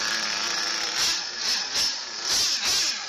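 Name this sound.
RC nitro engine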